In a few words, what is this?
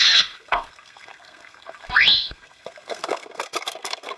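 plastic toys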